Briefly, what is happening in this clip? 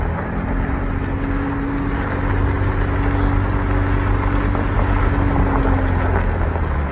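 Jeep Wrangler's engine pulling steadily up a steep dirt and gravel trail, heard from inside the vehicle, with a low drone and the noise of tyres over loose rock.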